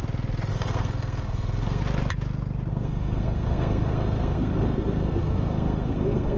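Motorcycle engine running steadily while riding, with a couple of sharp clicks or rattles and a brief falling tone near the end.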